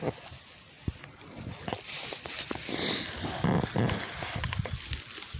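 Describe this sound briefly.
Leafy blackberry undergrowth rustling and crackling as it is pushed through and handled, with many small snaps of stems.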